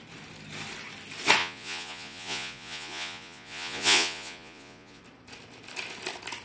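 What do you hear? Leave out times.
Irregular rustling and crinkling as a salwar suit's cloth and its packaging are handled and unfolded.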